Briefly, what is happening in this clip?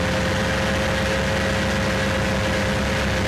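Vehicle engine running at a steady, unchanging speed with a constant drone.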